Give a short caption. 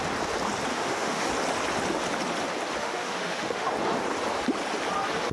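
River water rushing and splashing around an inflatable kayak running shallow rapids, with reeds brushing past the helmet-mounted microphone.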